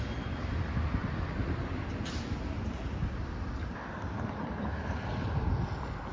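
City street ambience: passing traffic with wind buffeting the microphone, a steady low rumble under a noisy hiss, and one short click about two seconds in.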